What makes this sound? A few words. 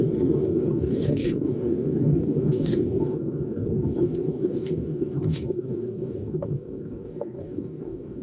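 knife cutting onion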